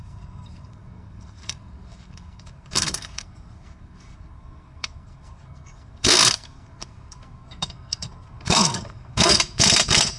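Metal sockets and tools clanking as they are handled: one sharp clank, a louder one a few seconds later, then a quick run of five clanks in about two seconds near the end.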